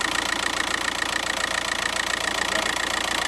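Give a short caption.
Volkswagen Passat TDI diesel engine running at idle.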